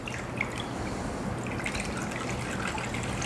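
Water poured from a glass pitcher into a glass baking dish, a faint steady trickle and splash as it fills the water bath around a covered flan pan.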